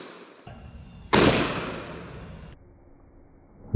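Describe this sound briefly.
A 700 Nitro Express cartridge going off outside a gun. A short sharp click comes first.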